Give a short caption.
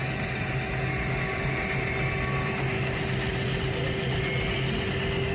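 Motor-driven grinding machine running with a steady hum while a sickle blade is ground against it, a continuous grinding hiss over the motor.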